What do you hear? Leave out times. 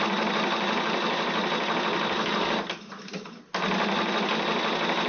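Electric sewing machine stitching through layered quilt fabric.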